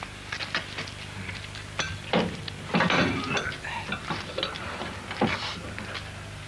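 Metal clinking and knocking as a car's starting handle is fitted and turned by hand, a scatter of sharp clicks with a few louder knocks; the engine has not started.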